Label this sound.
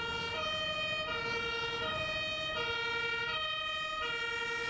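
siren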